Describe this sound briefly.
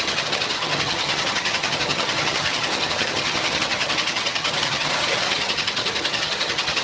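Rotary monoblock filling-and-capping machine for plastic oil jugs running steadily: a dense, even mechanical clatter and hiss.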